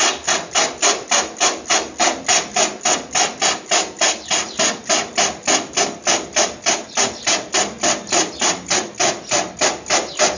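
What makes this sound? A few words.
spray bottle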